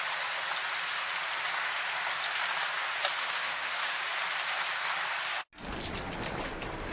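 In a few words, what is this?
rain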